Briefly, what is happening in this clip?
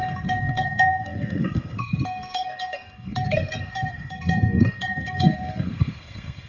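Cattle bells clanking irregularly as the cattle move about the pen, in ringing metallic clinks of several pitches.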